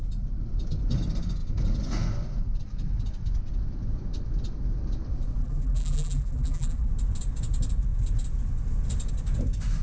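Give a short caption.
2004 GMC Savana 3500 box van being driven: a steady low rumble of engine and road noise.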